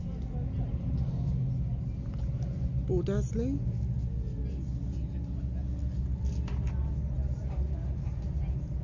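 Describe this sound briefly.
Steady low rumble of a diesel-hauled passenger train running at speed, heard from inside the coach, with occasional faint clicks from the track.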